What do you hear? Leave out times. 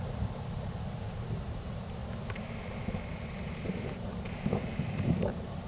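Distant New Year's fireworks: scattered dull booms and a few faint sharp pops over a steady low outdoor rumble.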